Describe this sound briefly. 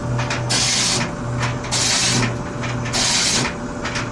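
White Westinghouse clothes dryer running empty.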